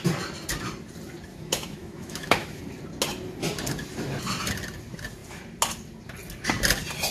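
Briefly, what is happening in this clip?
Kitchen clatter: irregular knocks and clinks of pots, dishes and utensils being handled, some strokes louder than others.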